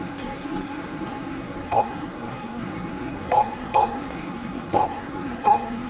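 Keypad tones of an LG touchscreen mobile phone as a number is dialled: five short beeps of the same pitch, one per key press, spread unevenly with two close together in the middle. A steady hum runs underneath.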